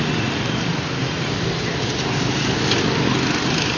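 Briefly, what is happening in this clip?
Street traffic: motorbike engines running steadily, a constant low hum with no distinct knocks or cuts standing out.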